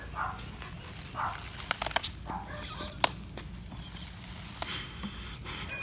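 A few sharp knocks and clicks as a hoverboard is handled and set down on asphalt, over a faint steady low hum.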